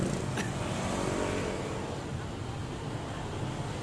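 Street traffic close by: motor scooters, motorcycles and cars idling and moving off in a steady engine rumble, with one brief click about half a second in.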